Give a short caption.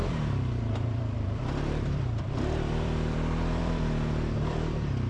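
Polaris Sportsman 570's 567cc single-cylinder four-stroke DOHC engine revving up and down again and again as the throttle is worked, holding a steady pitch between each rise and drop.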